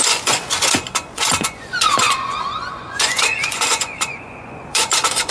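A series of sharp, irregular clicks and taps, with faint whistle-like tones gliding up and down between them.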